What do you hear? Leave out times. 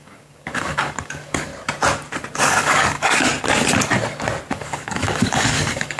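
Thin cardboard carton being opened by hand and its inner card sleeve slid out.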